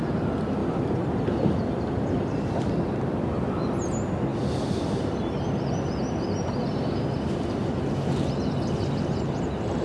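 Steady low rushing of fast-flowing river water and wind, with faint bird chirps now and then high above it.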